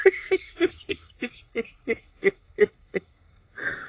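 A man laughing in a run of short, evenly spaced 'heh' pulses, about three to four a second, then a quick breath near the end.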